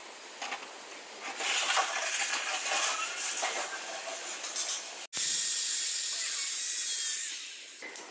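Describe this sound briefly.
Hammer striking a steel bar hooked onto a car's dented body panel: a run of sharp metal knocks, irregularly spaced.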